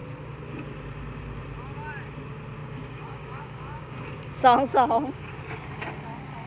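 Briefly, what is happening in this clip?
Heavy diesel engines of dump trucks and an excavator running with a steady low hum.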